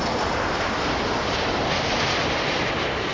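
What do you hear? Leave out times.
Boeing 767-300ER's two GE CF6-80C2B4 turbofans at approach power on final approach: a jet rush with a high fan whine building steadily.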